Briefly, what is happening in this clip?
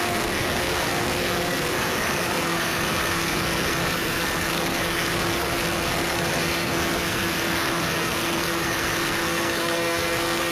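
Onboard sound of a GWS Stearman RC model biplane in flight: its motor and propeller give a steady whine under heavy wind rush on the camera's microphone.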